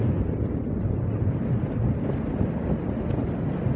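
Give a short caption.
Wind buffeting the microphone with a boat's engine running underneath: a steady low rumble.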